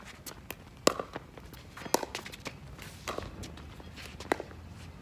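Pickleball rally: paddles striking the hollow plastic ball with sharp pops about once a second, five in all, the first the loudest. Fainter taps and players' footsteps on the hard court fall between the hits.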